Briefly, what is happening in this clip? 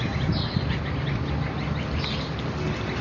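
Goslings peeping.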